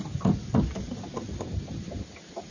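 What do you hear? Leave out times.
Irregular rustles, knocks and clicks as an angler handles his rod and reel in a small boat.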